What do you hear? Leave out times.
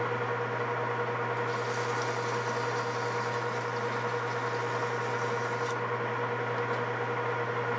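A 13x40 metal lathe running steadily under power with a constant whine, while a boring bar cuts a bevel into the inside edge of a bushing sleeve.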